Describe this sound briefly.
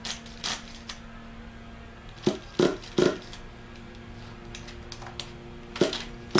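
Stock .21 nitro engine of an Exceed Madfire RC buggy being primed, with a scatter of sharp clicks and knocks.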